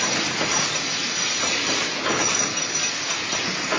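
Coil wrapping machine running as it wraps a coil in stretch film: a steady mechanical noise with a thin high whine and faint, uneven knocks.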